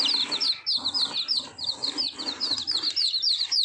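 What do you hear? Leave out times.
Newborn chicks peeping without a break.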